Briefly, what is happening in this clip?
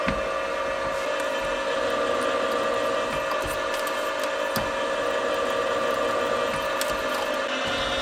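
Milling machine spindle running with a twist drill cutting into a thick metal ring: a steady motor whine with several held tones.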